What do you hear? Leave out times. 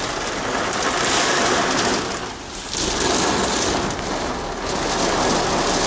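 Heavy downpour drumming on a car's roof and windshield, heard from inside the cabin.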